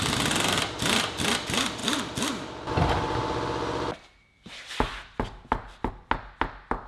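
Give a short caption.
A power tool works on tight, rusted wheel fasteners.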